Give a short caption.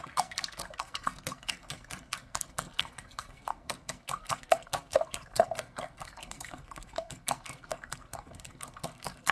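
Wire whisk beating raw eggs in a glass mixing bowl.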